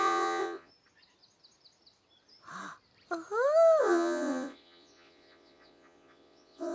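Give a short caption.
A Teletubby's high, childlike voice making wordless sounds.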